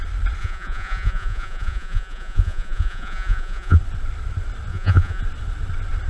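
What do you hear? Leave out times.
Wind buffeting the camera's microphone as a steady low rumble.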